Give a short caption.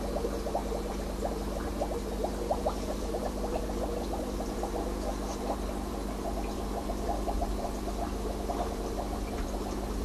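Nutrient solution trickling and gurgling through an NFT hydroponic kit over a steady low hum.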